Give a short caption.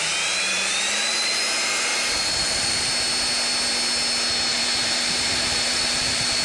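Bare 1500 W vacuum-cleaner motor, an LG-type universal motor, running straight off the wiring with a rush of air.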